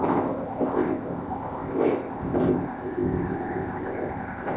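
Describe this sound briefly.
R46 subway train departing the station, its cars running close past at gathering speed: steel wheels clacking repeatedly over rail joints over a steady low hum.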